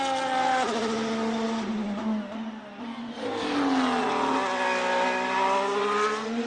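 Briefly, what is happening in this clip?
Ferrari F1-75 Formula 1 car's turbocharged 1.6-litre V6 hybrid engine at racing revs on track, its pitch falling and rising as it goes through the gears.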